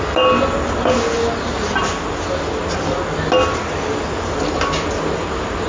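Kitchen utensils clinking: a handful of sharp knocks, each with a short ring. The loudest comes about half a second in and another about three and a half seconds in, with fainter ones between and near the end.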